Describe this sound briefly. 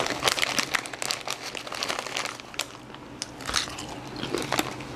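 Chips being chewed close to the microphone.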